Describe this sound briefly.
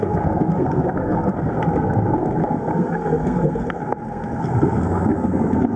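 Steady, muffled underwater rushing and bubbling from a diver's exhaled air bubbles, breathing from a surface-supplied air hose regulator.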